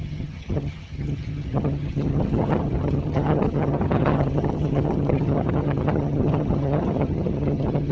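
Strong wind buffeting the microphone: a loud, low, irregular rush that starts abruptly, builds over the first two seconds and then holds steady.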